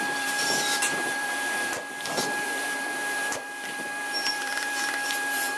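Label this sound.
nail gun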